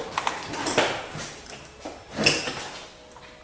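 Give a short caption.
A few clunks and scuffs of a snowmobile being handled by hand.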